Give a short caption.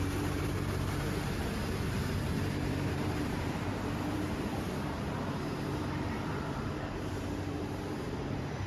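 Steady low hum of a vehicle engine over a haze of street noise.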